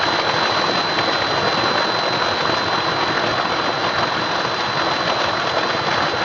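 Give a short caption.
Tubewell pump running steadily, a continuous mechanical clatter mixed with rushing water, with a thin steady high whine over it.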